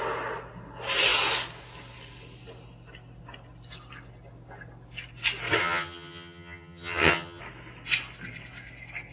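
A man slurping instant noodles: a few short, noisy slurps, the loudest about a second in and others around five and seven seconds in, with small mouth clicks between.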